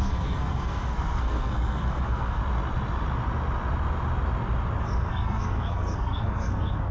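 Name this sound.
traffic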